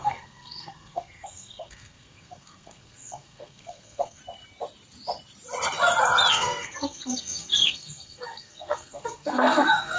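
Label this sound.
chicken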